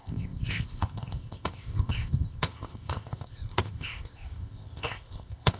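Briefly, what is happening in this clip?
A digging tool striking and cutting into earth in irregular blows while a foundation trench is dug by hand, with short bird chirps in between.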